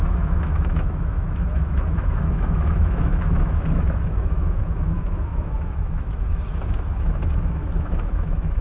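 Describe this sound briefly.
A car driving, recorded by a dashcam microphone: steady low rumble of engine and road noise.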